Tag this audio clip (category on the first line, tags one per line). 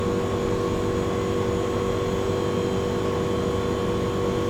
Sound effects > Other mechanisms, engines, machines
AMBIENCE
FRIDGE
SHOP